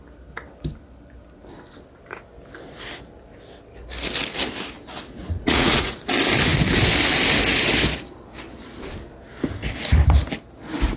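A cat chewing dry treats, heard as faint scattered crunches. From about the middle, a loud crinkling rustle runs for a few seconds, then a few soft thumps and rustles follow.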